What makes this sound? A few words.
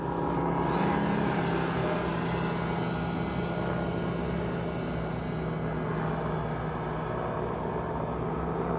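model aircraft motor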